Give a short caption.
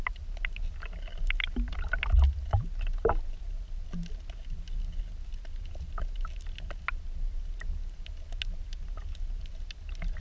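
Underwater sound picked up by an action camera held below the surface on a pole: a steady, muffled low rumble of moving water with scattered sharp clicks and crackles throughout.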